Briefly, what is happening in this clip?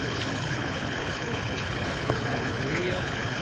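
Outdoor crowd noise: many people talking at once, none of it clear enough to pick out words, over a steady low rumble with scattered clicks and knocks.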